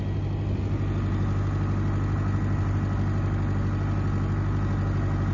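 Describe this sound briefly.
Farm tractor engine running at a steady speed, heard from the operator's seat just behind the upright exhaust stack.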